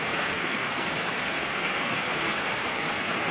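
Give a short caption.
Waterfall: a steady, unbroken rush of falling water, even in level throughout and brightest in its hissing upper range.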